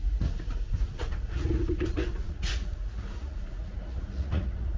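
Passenger railcar ventilation fan running with a steady low rumble. Several light clicks and knocks are scattered over it, the clearest about two and nearly three seconds in.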